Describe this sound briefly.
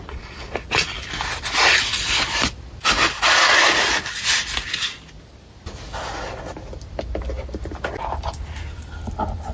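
Paper and cardboard handled close to the microphone: rustling and scraping.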